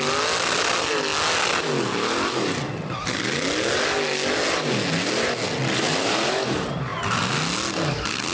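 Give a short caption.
Truck engine revving hard during a burnout, its pitch rising and falling over and over, with the loud hiss of rear tyres spinning on the pavement.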